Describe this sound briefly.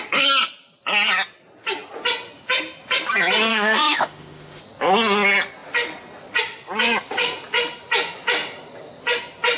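Young heron calling.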